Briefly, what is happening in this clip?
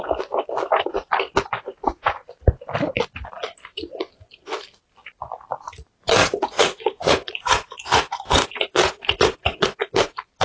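Close-miked chewing and biting of large Korean mandu dumplings, some air-fried with crisp skins: wet, crackly mouthfuls in four bouts of chewing separated by short pauses.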